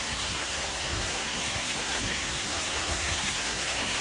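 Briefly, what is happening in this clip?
Heavy hail and rain falling hard in a hailstorm: a loud, dense, steady hiss with uneven low rumbling underneath.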